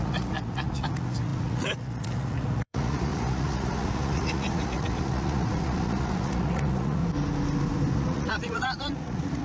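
TVR Chimera 400HC's Rover V8 engine running under way, heard from inside the cabin. Its steady note steps in pitch a few times in the later seconds, and the sound breaks off completely for a moment about three seconds in.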